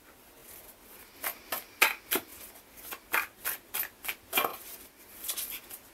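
Tarot cards being shuffled overhand by hand: an irregular run of soft card slaps and clicks, about two or three a second, starting about a second in.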